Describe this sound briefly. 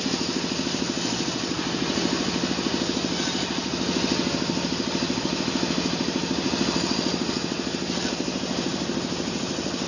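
Sawmill bandsaw running steadily while its blade rips lengthwise through a short log, a constant machine drone with a hissing cutting noise over it.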